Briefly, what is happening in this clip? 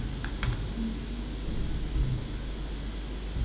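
Low steady hum with a few faint clicks.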